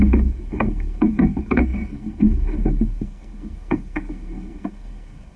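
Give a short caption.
Irregular knocks and water slaps against a plastic sit-on-top kayak as an angler reels in a hooked fish.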